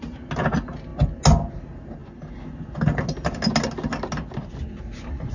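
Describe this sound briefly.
Clicks and handling of small metal faucet parts, with one sharp loud click, as a galley tap spout with a new O-ring is refitted.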